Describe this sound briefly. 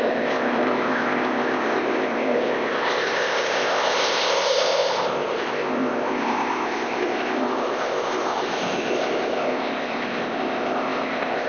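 A pack of IMCA Stock Car V8 engines running hard around a dirt oval.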